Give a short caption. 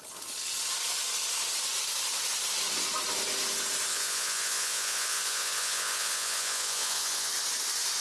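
Wok vegetables poured onto a hot, oiled Muurikka steel griddle pan, sizzling loudly and steadily in the oil.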